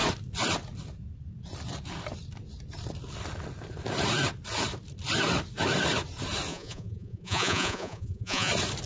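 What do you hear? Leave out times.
The electric motor and geared drivetrain of a scale RC crawler whir in short stop-start bursts of throttle as it climbs a pile of dead branches. Dry sticks and leaves scrape and rustle under its tyres.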